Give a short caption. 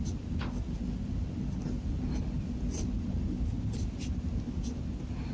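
Zebra Sarasa gel pen writing kanji on a paper worksheet.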